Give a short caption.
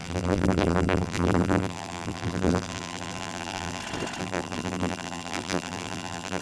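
Small vintage stationary engine running at a steady speed.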